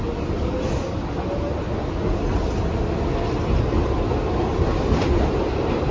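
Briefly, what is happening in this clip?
New York City subway train heard from inside the car as it pulls out of a station.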